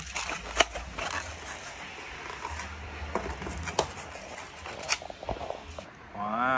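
Wax bakery paper rustling and a styrofoam clamshell box being handled, with sharp crinkles and clicks. Near the end a man's voice makes a drawn-out hummed sound that rises and then falls in pitch.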